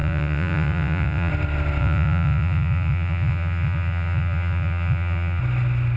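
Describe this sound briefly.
Rotax 503 two-cylinder two-stroke engine turning a three-blade propeller on an ultralight while taxiing.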